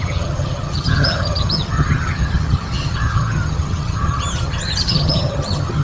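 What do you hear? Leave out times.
Wind buffeting the microphone with a gusty low rumble, and several birds calling throughout: repeated short lower-pitched calls, and a few runs of quick high chirps.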